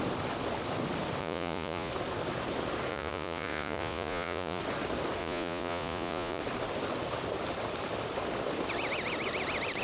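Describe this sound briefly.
Steady outdoor noise across a pond at night.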